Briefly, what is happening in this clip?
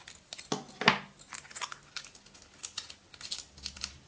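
Plastic shampoo sachets crinkling and rustling in fingers.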